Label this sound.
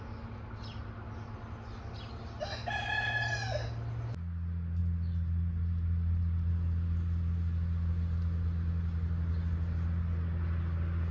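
rooster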